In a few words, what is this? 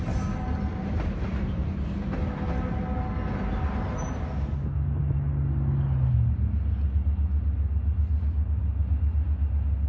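diesel locomotive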